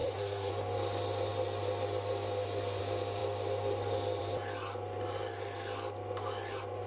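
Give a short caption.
Mini lathe running with a steady motor hum.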